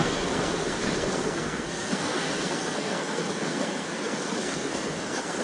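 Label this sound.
ocean waves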